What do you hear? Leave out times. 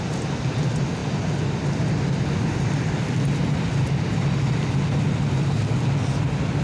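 Freight train hauled by a VL80 electric locomotive running past close by.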